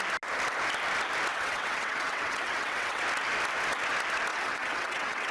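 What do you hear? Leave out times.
Audience applauding.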